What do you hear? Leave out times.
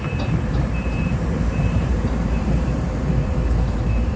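Sumitomo 210 excavator's diesel engine running steadily, with scattered clanks and knocks as it digs.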